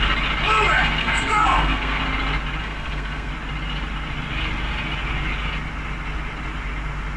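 Steady rumble and hiss like vehicles running in the background, with faint voices briefly about a half to one and a half seconds in.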